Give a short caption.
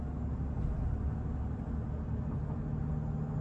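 2003 Toyota Tacoma pickup driving in fifth gear, heard from inside the cab: steady engine drone with tyre and road rumble. The engine note rises slowly as the truck gains speed.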